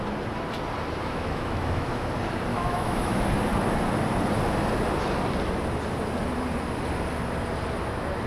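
Steady road-vehicle noise that swells for a few seconds about a third of the way in, then settles back.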